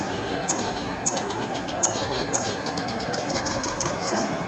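Small songbirds singing: four sharp high notes about half a second apart, then a quick run of chirps, over a steady background hiss.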